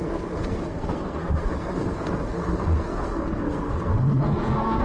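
Fat-tire electric bike riding over a muddy dirt trail: a steady rumble of wind and tyres, with a few soft thumps over bumps. Near the end a whine starts and slowly rises in pitch.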